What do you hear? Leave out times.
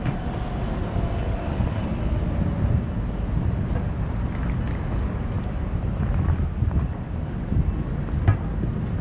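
Busy city street ambience: steady road traffic from buses and cars, with passers-by talking now and then and a few short sharp clicks.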